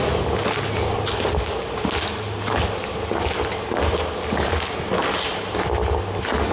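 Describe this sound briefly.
Footsteps of people walking in sneakers on the hard floor of a tunnel.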